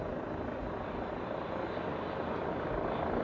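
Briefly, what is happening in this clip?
Jet noise from the Boeing 747-8F's four GEnx turbofans on final approach: a steady rushing sound that grows slowly louder as the airliner nears.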